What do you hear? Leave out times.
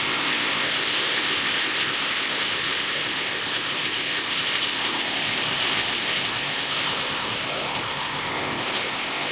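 CNC vertical machining centre milling a metal block: steady spindle and cutting noise with a hiss, over the running of other machines.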